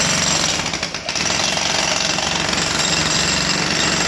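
Makita HM1306 electric demolition hammer running under load, its chisel hammering rapidly into concrete, with a brief dip about a second in. The hammering cuts off near the end.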